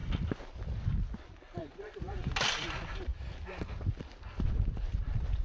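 Boots tramping along a wet, muddy track in an irregular run of knocks, with wind rumbling on the microphone. A short laugh comes about a second in, and a sharp breathy hiss a second later.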